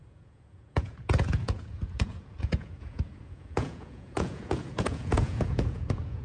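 Aerial fireworks shells bursting in the display's finale: a rapid string of sharp bangs, well over a dozen, starting about half a second in and dying away near the end, over a low rumble.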